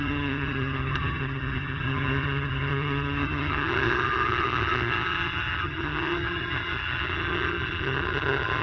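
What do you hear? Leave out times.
Onboard sound of a racing superbike's engine at speed, with a heavy rush of wind on the microphone.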